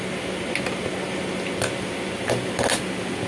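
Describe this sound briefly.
Irregular light clicks and ticks, about a dozen, from a small precision screwdriver and tiny screws tapping against a Redmi phone's frame as the screws are set in place and driven.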